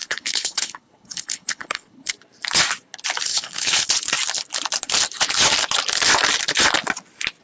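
Foil wrapper of an Artifacts hockey card pack crinkling and tearing as it is ripped open by hand, in irregular crackly bursts, loudest about two and a half seconds in and again around five and a half to six and a half seconds in.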